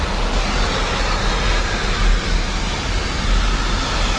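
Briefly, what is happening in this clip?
Container freight wagons rolling past on the rails: a steady, loud rumble of wheels and running gear that holds even throughout.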